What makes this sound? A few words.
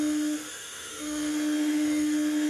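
CNC lathe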